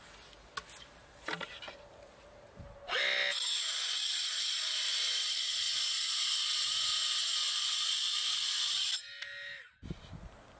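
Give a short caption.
Homemade cordless circular saw, driven by a motor salvaged from another tool, running and cutting through thin boards such as 8 mm plywood. It goes in four runs with pauses between.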